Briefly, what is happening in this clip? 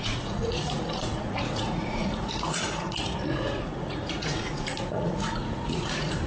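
Two people eating with their fingers from steel plates: rice and curry being mixed and picked up.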